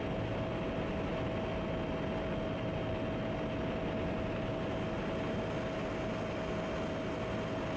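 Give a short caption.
Helicopter in flight: loud, steady engine and rotor noise with a constant whine running through it.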